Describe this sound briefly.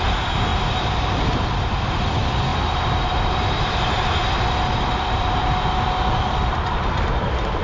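Electric motorcycle riding at speed: wind buffeting the microphone over a steady high motor whine.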